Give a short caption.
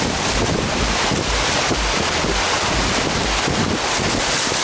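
Whitewater rapids rushing and splashing around an open canoe, with wind buffeting the microphone in irregular low rumbles.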